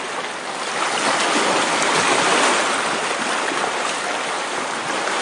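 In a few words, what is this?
sea waves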